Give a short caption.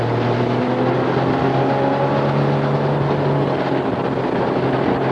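Tow boat's engine running steadily under way, one nearly constant engine note, over the rush of spray and wind.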